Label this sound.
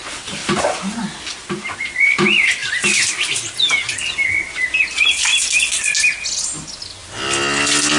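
cow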